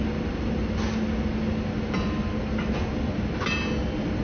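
Metal-on-metal clicks and clinks as a dough hook is fitted onto a commercial stand mixer's attachment shaft, with one sharp, ringing clink about three and a half seconds in. A steady low hum runs underneath.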